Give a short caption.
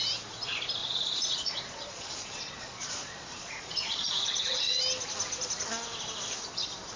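European green woodpecker fledglings begging.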